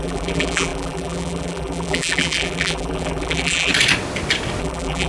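Light metallic clinks and taps of small metal parts and hand tools being handled, in a few scattered clusters of clicks.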